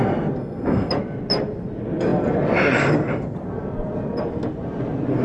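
Gym weight-training equipment being worked: a cable machine and weights giving a handful of sharp metallic clicks and knocks over the hum of a busy gym.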